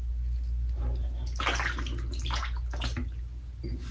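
Double-edge safety razor scraping through lathered whiskers on the neck, a few short strokes about a second in.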